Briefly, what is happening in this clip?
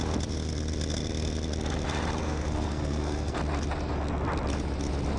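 Motorcycle engine running at a steady cruise, with wind rushing over the microphone.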